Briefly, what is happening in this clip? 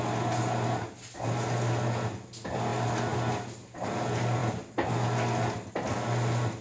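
Maytag MVWX655DW1 top-load washer agitating a load of dish towels in a deep water wash.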